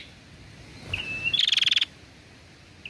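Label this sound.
bird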